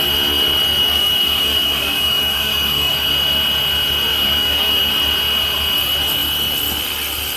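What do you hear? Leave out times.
Small electric RC helicopter, a FlyWing FW450 V3, running with a steady high whine from its motor and rotor.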